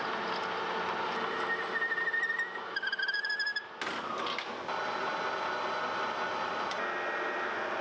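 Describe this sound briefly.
Metal lathe running, turning silicon bronze rod.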